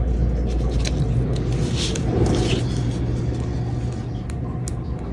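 Soft rustling and scattered light clicks of hands folding a strap's edges over double-sided tape and pressing them down, over a low steady hum.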